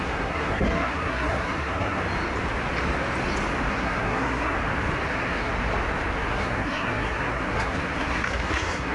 Planufer, Berlin, Deutschland - Soundwalk Planufer
Soundwalk: Along Planufer until Grimmstrasse
Friday afternoon, sunny (0° - 3° degree)
Entlang der Planufer bis Grimmstrasse
Freitag Nachmittag, sonnig (0° - 3° Grad)
Recorder / Aufnahmegerät: Zoom H2n
Mikrophones: Soundman OKM II Klassik solo
Berlin, Germany, 9 February 2018, 15:00